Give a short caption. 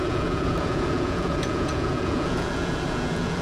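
A metal ladle clinks lightly against a ceramic soup bowl a handful of times as chicken soup is ladled in, over a steady mechanical hum like a kitchen fan.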